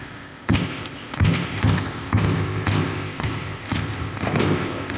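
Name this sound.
basketball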